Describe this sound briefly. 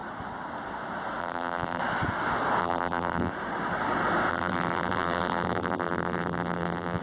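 A motor vehicle driving past.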